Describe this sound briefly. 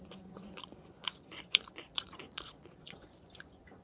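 Close-up eating sounds of a person chewing mouthfuls of rice, dal and potato curry eaten by hand, full of small wet mouth clicks and smacks.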